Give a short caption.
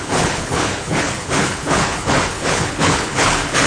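Reading & Northern 2102, a 4-8-4 Northern steam locomotive, working hard from a start with the reverser in the corner.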